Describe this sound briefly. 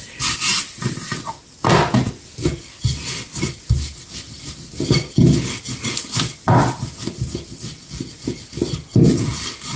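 Wooden rolling pin rolled back and forth over a stiff sheet of sesame-seed dough, a rubbing sound broken by several knocks.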